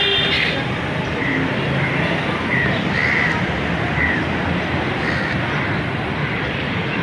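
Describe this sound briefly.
Birds calling.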